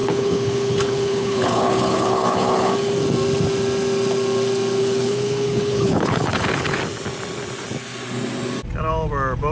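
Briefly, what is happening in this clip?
Cat 308 mini excavator running.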